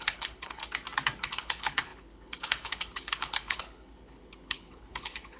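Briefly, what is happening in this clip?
Typing on an IBM Model F buckling-spring keyboard: quick runs of key clicks broken by short pauses.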